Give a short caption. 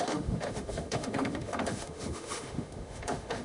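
Hand ratchet clicking in quick runs on a car door's window-regulator bolt, with tool knocks against the door's metal inner panel. The bolt is stiff; the mechanic takes it for cross-threaded.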